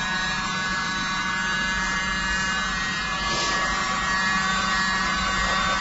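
Miniature handheld electric blower running steadily with a high motor whine, blowing dabs of silver acrylic paint across a paint pour.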